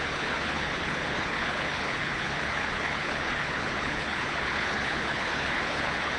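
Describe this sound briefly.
Steady rush of airflow over the microphone of an FPV glider's onboard camera in flight, an even hiss with a faint steady hum beneath it.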